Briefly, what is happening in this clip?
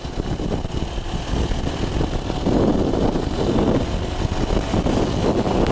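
Wind rushing over the microphone of a motorcycle on the move, with the Lifan KPR 165's engine running steadily underneath at cruising speed.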